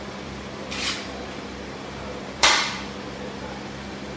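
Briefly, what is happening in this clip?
A metal ladle clanking against a large metal serving tray about half a dozen times while rice is scooped onto a plate.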